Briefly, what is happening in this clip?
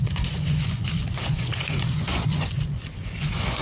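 Soft, scattered rustling and crinkling as hands loosen the cord drawstring of a small burlap sack and rub its coarse jute cloth.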